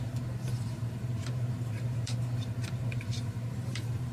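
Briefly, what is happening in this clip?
Light plastic clicks and knocks from handling the housing of a Bushnell Trophy Cam HD trail camera.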